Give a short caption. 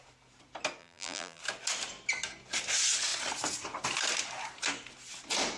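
Plastic clicks, knocks and rubbing from the hinged upper section of an Océ PlotWave 300 scanner being handled, lifted and shut.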